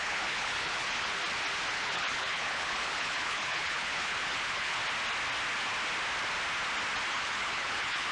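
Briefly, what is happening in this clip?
Radio-controlled OV-10A Bronco model plane under power, heard from its onboard camera: a loud steady hiss of propeller wash and wind, with a faint motor whine underneath.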